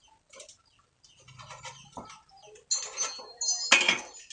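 Thin sheet-metal gutter stock and a steel square being handled: quiet scraping at first, then a metallic rattle with a brief ring about three seconds in and a sharp knock about a second later.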